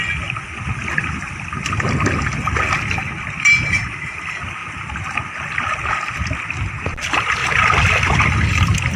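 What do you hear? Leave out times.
Shallow stream running and trickling over stones, a steady rush of water, with splashing from hands working in the water in the later part.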